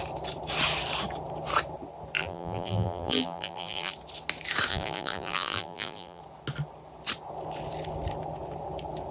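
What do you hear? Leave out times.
Glossy slime being squeezed out of plastic bottles and kneaded by hand: sticky clicks, pops and squelches.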